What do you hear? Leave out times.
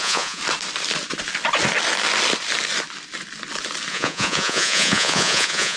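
Bubble wrap and plastic packaging crinkling and crackling irregularly as a parcel is handled and unwrapped by hand.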